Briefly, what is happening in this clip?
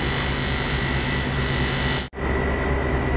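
Electric arc welding on a cracked aluminium alloy wheel rim: a steady hiss over a low hum.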